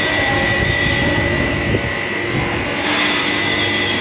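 Steady, loud machinery noise on a factory floor, with a constant high whine running through it.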